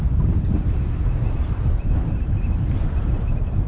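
Wind buffeting the camera microphone: a steady, uneven low rumble over choppy water.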